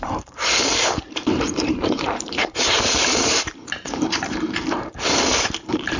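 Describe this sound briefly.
Close-miked eating of jjajang ramyun noodles with beef topping.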